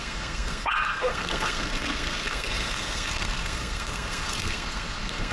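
A dog gives one short, rising whine about a second in, over a low steady hiss. It is a bored, unhappy dog.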